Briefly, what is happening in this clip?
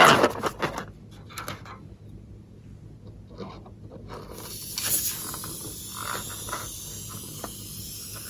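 Fingers squeezing and rubbing a slime-filled rubber balloon.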